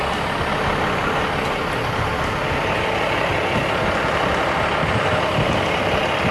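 Peterbilt semi-tractor's diesel engine running steadily as the tractor-trailer backs slowly.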